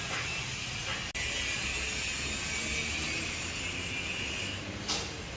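Steady construction-site din: a constant hiss over a low rumble of machinery, with one sharp knock about four and a half seconds in.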